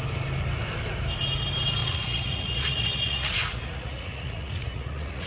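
Car engine idling with a steady low rumble, a few light clicks sounding over it.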